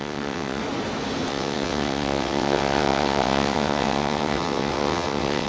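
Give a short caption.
A 1919 Birney streetcar running along its track, its steel wheels rumbling on the rails.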